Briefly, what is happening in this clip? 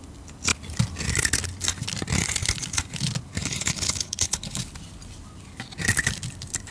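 A flat metal blade shaving curls off a hard bar of soap in repeated crisp scraping strokes, with small crackles as the shavings break away.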